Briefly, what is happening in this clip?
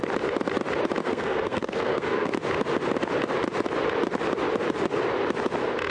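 Fireworks display: aerial shells bursting in a string of sharp bangs.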